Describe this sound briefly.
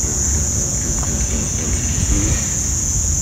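Steady high-pitched drone of an insect chorus, with a low rumble underneath and faint voices in the distance.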